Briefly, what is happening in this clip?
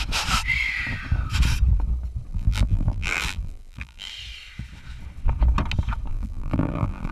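Action camera being handled, with cloth rubbing and bumping against its microphone in irregular bursts of rustling and scraping, and a few knocks.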